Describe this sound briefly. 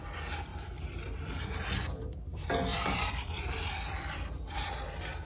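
Metal spoon stirring thick creamed corn in a cast-iron skillet, scraping across the bottom of the pan in rough, uneven rasping strokes.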